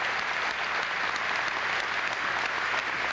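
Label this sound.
applause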